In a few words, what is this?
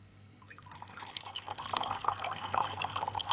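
water tap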